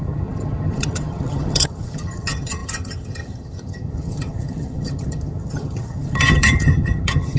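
Metallic clicks and clinks of pliers squeezing the tabs of steel rear brake pad clips and working them into place: a few single clicks about one and a half to two and a half seconds in, then a quick run of ringing clinks near the end, over a low steady background rumble.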